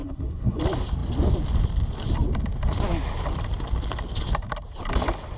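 Wind rushing over the microphone with the steady low rumble of a downhill mountain bike's tyres rolling fast over a gravel track, and scattered rattles and knocks from the bike.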